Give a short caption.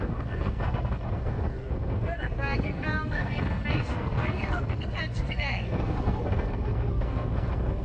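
A large party boat's engines drone steadily while it runs underway, with wind buffeting the microphone and the rush of water along the hull. Voices come and go over the engine noise.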